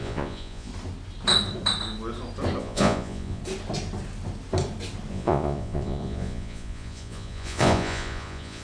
Berlin Bürknerstr., backyard window - scaffolders working in front of my window
radio aporee backyard window, 3.7.2008, 9:00, scaffolders working in front of my window (open).
Berlin, Germany, 3 July 2008